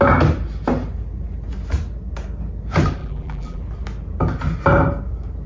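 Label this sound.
wood handling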